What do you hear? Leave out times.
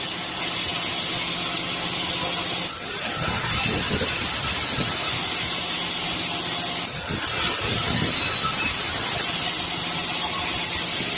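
Sawmill band saw running and cutting red sengon wood: a steady loud hiss and whine of the blade through the timber.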